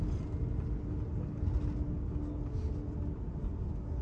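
Cabin noise of an Airbus A350-941 taxiing: a steady low rumble from its Rolls-Royce Trent XWB engines at idle and its wheels rolling on the taxiway, with a faint steady hum that fades about three seconds in.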